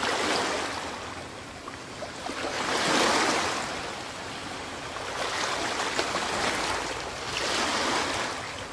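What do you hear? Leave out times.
Waves washing in.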